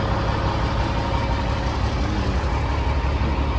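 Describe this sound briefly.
Semi truck diesel engine idling steadily.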